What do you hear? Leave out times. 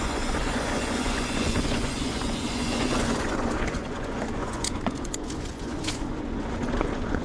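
Mountain bike being ridden over rough, rocky trail: wind buffeting the camera's microphone, with the Maxxis Forekaster tyres rolling over stones and the bike rattling.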